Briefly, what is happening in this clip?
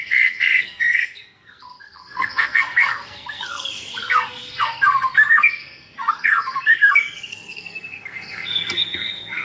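White-rumped shama (murai batu) singing a long, loud run of varied phrases: rapid trills, clear whistled glides and harsh rattling notes.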